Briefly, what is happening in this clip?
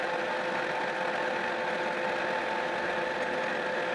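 Metal lathe running, a steady machine hum with several held tones.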